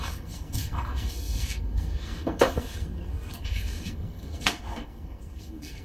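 A small knife peeling a mango by hand: a few short, soft scrapes and light clicks at irregular intervals, over a low steady hum.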